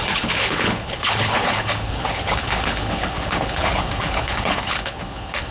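Fingers pressing and rubbing strips of tape down onto a Depron foam tube, making irregular crackles and clicks of tape against foam.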